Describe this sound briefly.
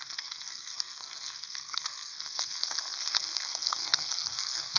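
Pieces of traíra fish deep-frying in a frying pan of hot oil: a steady sizzle with many fine crackles and pops.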